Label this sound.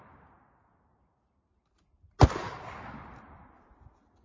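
rifle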